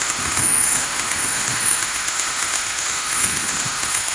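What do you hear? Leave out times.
Model trains running on a tabletop layout.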